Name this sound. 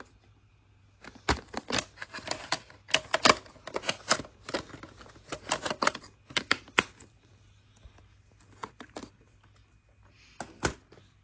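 VHS case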